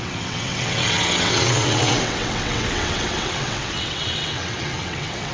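Boss rotary hammer drill running: a sharp click, then a steady motor drone that grows louder for about two seconds and then holds steady.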